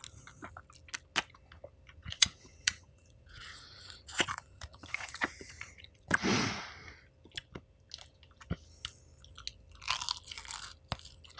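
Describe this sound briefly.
Crispy Popeyes fried chicken being bitten and chewed: irregular crisp crunches mixed with wet chewing.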